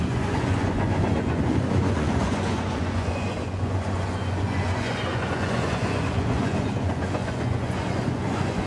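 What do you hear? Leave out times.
Double-stack container well cars of a freight train rolling past at about 44 mph. Steel wheels run on the rail in a steady, loud rumble, with repeated clacks as the wheel trucks go by.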